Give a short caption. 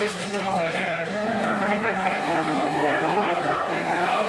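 Several 125cc crosskart engines racing together in a pack, their pitches overlapping and rising and falling as the drivers rev through the bends.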